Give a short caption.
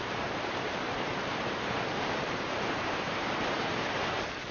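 Rushing water: churning river whitewater.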